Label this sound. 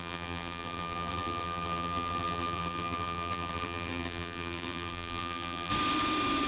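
helicopter turbine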